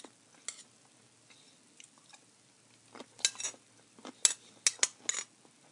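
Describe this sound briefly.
Close-miked chewing of a vegetable stir-fry, with short, sharp clicks of a spoon against a bowl scattered throughout.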